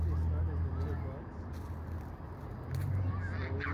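Outdoor background with a steady low rumble and faint voices, and a short loud honk near the end.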